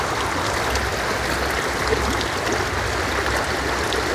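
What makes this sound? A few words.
running water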